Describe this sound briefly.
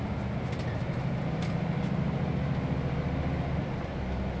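Inside a moving Scania L94UB 6x2 city bus: the Scania nine-litre five-cylinder diesel runs under way through its ZF automatic gearbox.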